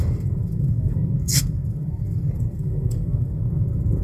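Steady low rumble of a car driving at low speed, heard from inside the cabin, with a brief sharp click about one and a half seconds in.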